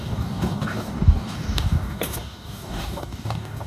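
Footsteps close by, with one heavy dull thump about a second in and a few sharp knocks after it, over a low steady rumble.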